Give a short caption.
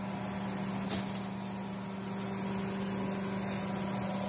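Schaefer Model-10 capsule filling machine's motor and vacuum running with a steady hum and hiss.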